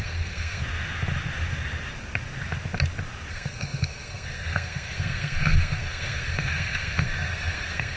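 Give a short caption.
Wind buffeting the microphone of a camera on a moving bike, with a steady road rumble and a few sharp knocks.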